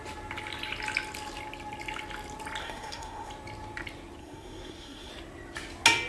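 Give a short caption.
Wet soaked rice being scooped with a metal slotted spoon from a plastic bowl and dropped into a pot of broth, with water dripping and splashing.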